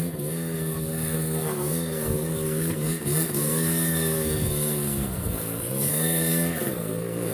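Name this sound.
motorcycle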